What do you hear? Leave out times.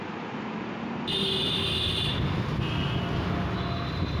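Steady city road traffic noise.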